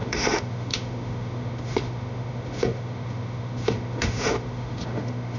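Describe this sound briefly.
Kitchen knife chopping green peppers and red paprika into squares on a cutting board.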